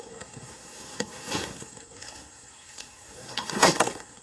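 Cardboard box being lifted, tipped and shaken, with rustling and a few knocks, then the cart parts (wheels, frame tubes and small boxes of hardware) tumbling out onto the grass in a burst of thumps and cardboard rustling about four seconds in.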